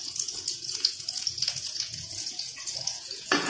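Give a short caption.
Egg martabak frying in oil on a flat pan, a faint steady high sizzle.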